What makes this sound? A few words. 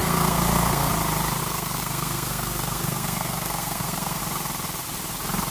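motor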